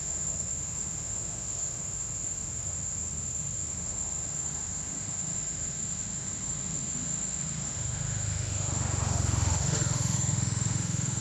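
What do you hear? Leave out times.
Outdoor ambience: a steady, high-pitched insect drone over a constant low rumble.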